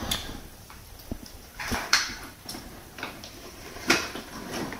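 A few faint knocks and clicks of plastic and wooden toys being handled on a hard floor, the clearest about two seconds in and again about four seconds in.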